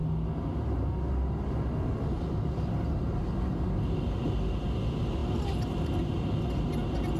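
Car driving, heard from inside the cabin: a steady rumble of engine and tyre noise. A faint, steady high whine joins about halfway through.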